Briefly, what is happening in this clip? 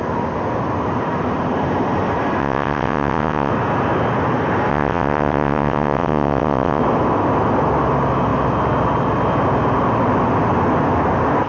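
Airplane engines running in a steady, loud drone.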